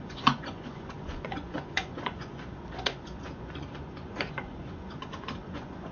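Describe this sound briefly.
Scattered light clicks and clinks of chopsticks and a spoon against ceramic bowls.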